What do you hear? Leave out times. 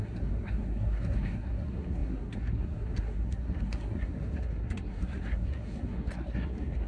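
Cabin noise of an Airbus A320neo rolling on the ground: a steady low rumble from the wheels and engines.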